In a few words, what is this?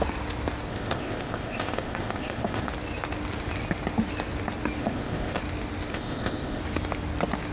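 woodland ambience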